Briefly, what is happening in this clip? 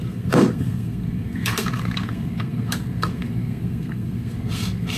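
Metal clicks and clatter from handling a shear-holding clamp and a T-handle tool on a shear-sharpening machine.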